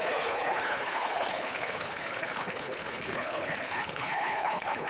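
A crowd of baseball spectators and players shouting and calling out over one another. Many voices overlap, and no single speaker stands out.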